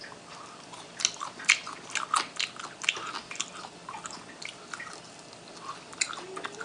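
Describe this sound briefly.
Close-miked chewing and biting of buffalo chicken wings: a scatter of short, sharp, wet mouth clicks and smacks.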